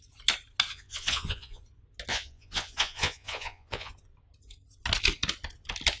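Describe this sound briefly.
Folded paper user manual being unfolded and opened out by hand.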